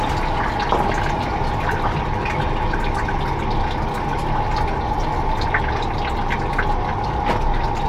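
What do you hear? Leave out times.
Water running steadily from a shower head laid in a plastic washing basin, filling it, with scattered drips and small splashes.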